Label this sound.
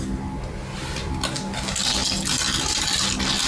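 drink stirring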